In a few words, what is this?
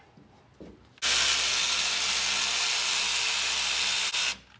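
power ratchet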